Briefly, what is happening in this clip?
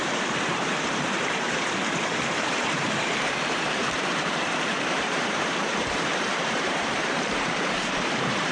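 Shallow river water rushing and splashing steadily close to the microphone.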